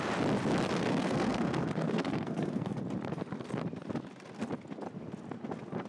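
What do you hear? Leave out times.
Wind buffeting the microphone over the rattle and clatter of the Coney Island Cyclone's wooden roller coaster train speeding down a drop.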